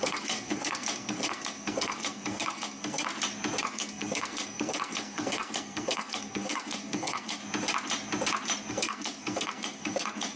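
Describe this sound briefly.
Eminence Manufacturing 6K commercial bullet sizer running at full speed, about 6,100 projectiles an hour, clacking in a fast, even rhythm as it sizes 9mm projectiles.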